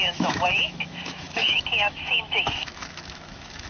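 Indistinct voices in the background, with a pulsing high-pitched buzz that stops about two and a half seconds in.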